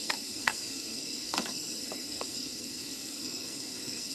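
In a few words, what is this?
gas stove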